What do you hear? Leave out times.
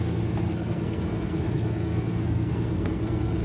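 Fishing boat's engine running steadily.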